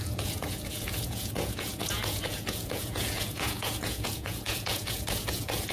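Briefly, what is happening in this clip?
Hands patting and pressing a moist chicken and chana dal kebab mixture into patties.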